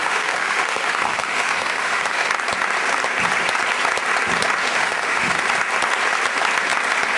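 A theatre audience applauding steadily, a dense patter of many hands clapping.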